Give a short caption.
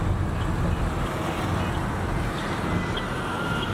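Busy road traffic: a steady din of car and minibus engines and tyres with a deep rumble underneath.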